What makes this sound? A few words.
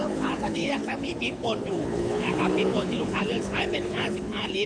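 vehicle engine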